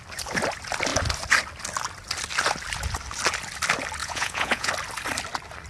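A blue merle Australian Shepherd's paws splashing and sloshing through shallow icy water, with irregular clinks and crackles of thin broken ice shards around its feet.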